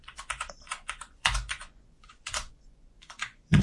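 Typing on a computer keyboard: irregular runs of quick, faint key clicks.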